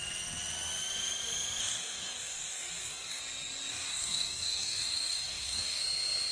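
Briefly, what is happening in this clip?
Radio-controlled model helicopter spooling up.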